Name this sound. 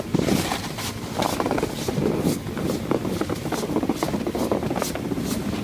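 footsteps in snow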